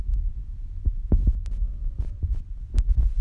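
Irregular low thumps and rumble on a phone's microphone, with a few sharper knocks: the phone being handled while it records. The loudest knocks come about a second in and just before the end, where the sound cuts off abruptly.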